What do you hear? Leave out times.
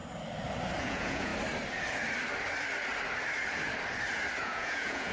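PKP Intercity passenger train running through the station without stopping.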